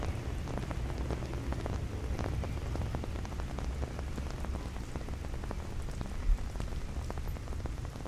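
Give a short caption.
Rain on an umbrella overhead: many scattered drops tapping on the fabric in a steady wash, with a low rumble underneath.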